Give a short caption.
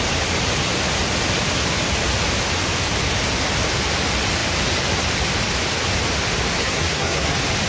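Waterfall and the rocky stream below it rushing.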